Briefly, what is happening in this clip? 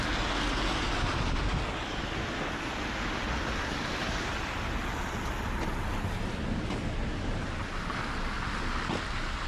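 Two vehicles passing on a wet, slushy street, their tyres hissing through the slush.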